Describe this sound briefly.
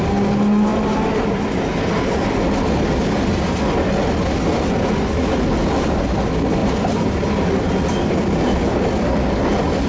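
Tosaden streetcar running along street track, heard from inside the car: a steady rumble of wheels and running gear.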